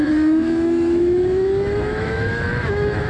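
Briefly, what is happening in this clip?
Sport motorcycle engine heard from on board at speed over heavy wind rush.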